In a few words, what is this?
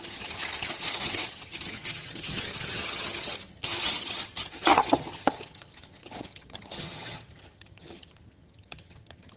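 tissue paper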